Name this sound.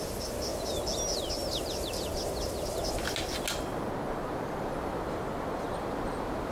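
bird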